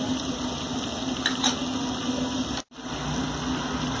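Steady low background hum and hiss, with two faint clicks about one and a half seconds in. The sound cuts out completely for a moment just before three seconds.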